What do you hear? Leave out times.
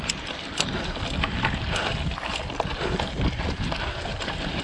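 Mountain bike ridden along a rough dirt singletrack: tyres rolling over dirt and rocks with many short rattles and knocks from the bike, under steady wind noise on the microphone.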